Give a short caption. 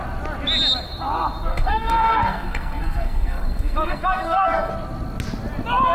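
Voices of players and spectators calling out and talking at an outdoor soccer game, the words indistinct.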